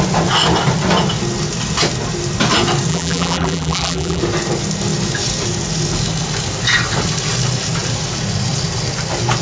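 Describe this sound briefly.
Wagyu beef cutlet sizzling on a hot tabletop grill plate, with a steady frying hiss and scattered sharp clicks of wooden chopsticks against the plate.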